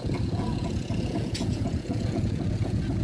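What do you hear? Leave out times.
An engine idling steadily, with faint voices in the background.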